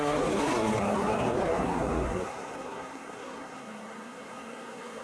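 Tuned Audi RS3's turbocharged five-cylinder at full throttle, rising in pitch with an upshift about a second in. About two and a half seconds in the driver lifts off and the engine drops to a quieter, steady cruise.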